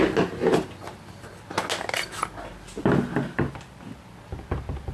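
Scattered light clicks and taps of plastic stamping supplies being handled: a stamp ink pad's case and a clear acrylic stamp block picked up and set against each other, in several short clusters.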